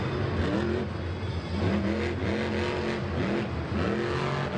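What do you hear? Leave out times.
El Toro Loco monster truck's supercharged methanol V8 revving up and down over and over as it drives and turns on the dirt, each rev a quick rise and fall in pitch.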